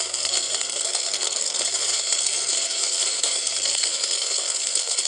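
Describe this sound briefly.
Fireworks display heard as a loud, continuous rushing noise with no separate bangs, as from a dense barrage overloading the microphone.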